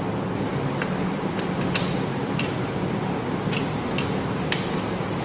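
Light metallic clicks and taps, about eight spread over a few seconds with the sharpest about two seconds in, as oiled valve lifters (tappets) are handled and slid into their bores in an engine block. A steady low hum runs underneath.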